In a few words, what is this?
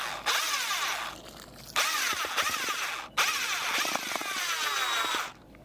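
groundbait mixing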